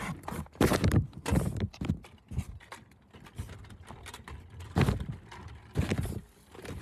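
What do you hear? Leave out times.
Fabric of a bag rubbing and bumping against a phone's microphone as the bag is carried, with irregular knocks and scrapes. The sound is muffled and close.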